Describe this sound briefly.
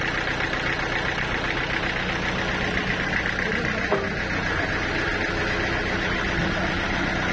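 A sawmill's engine running steadily at idle while the saw is not cutting.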